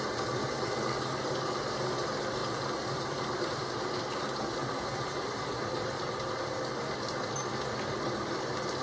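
Steady rainfall, an even continuous hiss.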